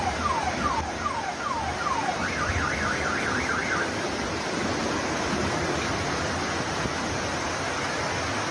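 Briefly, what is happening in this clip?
Muddy floodwater rushing through a street in a steady, noisy rush.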